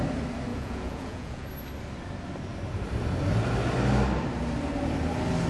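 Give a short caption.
Steady low rumble of a fishing vessel's engine and machinery heard on board, with a deep hum under a broad noise.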